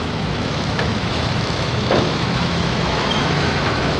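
Steady low rumble of a running vehicle engine in the background, with a short knock about two seconds in and another near the end.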